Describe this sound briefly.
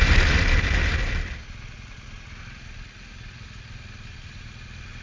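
Motorcycle riding heard from a helmet-mounted camera.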